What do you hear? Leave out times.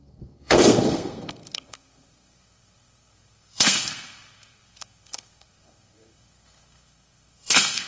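Six suppressed .308 Winchester shots from a bolt-action rifle fitted with a Rugged Suppressors Surge 762 in its short K configuration.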